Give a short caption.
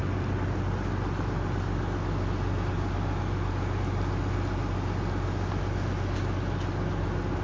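Steady engine drone with several fixed low hum tones, holding an even level.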